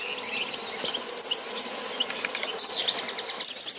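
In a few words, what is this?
songbird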